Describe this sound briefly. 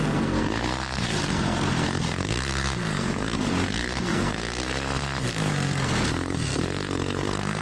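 Off-road vehicle engine riding a dirt trail, its pitch rising and falling again and again as the throttle opens and closes, with frequent knocks and rattles over rough ground.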